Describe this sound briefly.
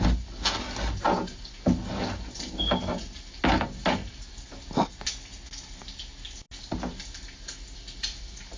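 Kitchen knife chopping cooked sausage links and patties on a plastic cutting board.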